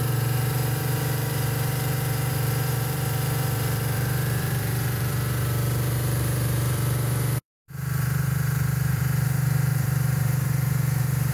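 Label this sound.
car engine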